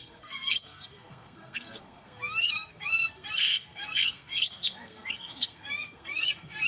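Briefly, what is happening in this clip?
Baby long-tailed macaque screaming in distress.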